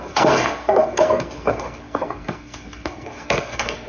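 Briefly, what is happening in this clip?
Cardboard boxes of tea bags being handled and set into a clear plastic organizer bin on a stone countertop: rustling and sliding, with several light knocks of box against plastic.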